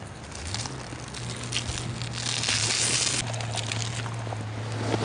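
A brown paper sack crinkling and rustling as it is shaken to pour soil out onto the ground, loudest about two and a half seconds in.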